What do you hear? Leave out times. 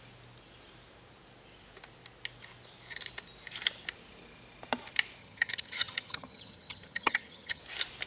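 Shotgun shells being loaded by hand into a Derya Lion Trap 12-gauge semi-automatic shotgun.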